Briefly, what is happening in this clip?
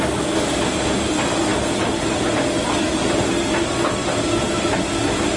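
Steady running noise of a 1925 Baldwin steam locomotive moving slowly, heard from inside its cab: the engine and the wheels on the track, with light clicking mixed in.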